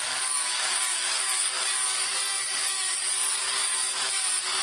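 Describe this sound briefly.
Electric angle grinder with a 120-grit sanding disc running steadily while it sands a round wooden chopping block. The motor's whine sags a little and recovers a few times as the disc bears on the wood.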